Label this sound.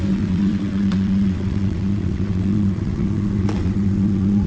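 car engine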